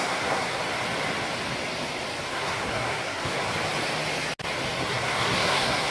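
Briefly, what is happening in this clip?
Small waves breaking and washing up a sandy beach.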